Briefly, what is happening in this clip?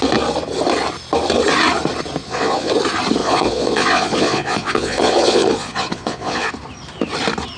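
Sticks of firewood knocked and scraped against each other as they are pushed into a wood-fired stove.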